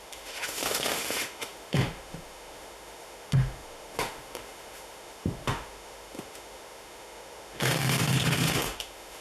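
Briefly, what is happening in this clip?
A tarot deck shuffled by hand, the cards rustling and slapping together.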